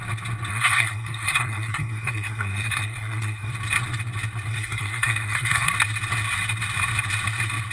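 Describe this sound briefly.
Rally car's engine running hard at speed, heard from inside the stripped cabin as a steady loud drone, with gravel noise from the tyres and a few sharp knocks from stones or bumps hitting the car.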